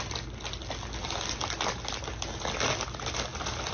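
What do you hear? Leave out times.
Dense crisp crackling and crunching of tortilla chips being chewed close to the microphone.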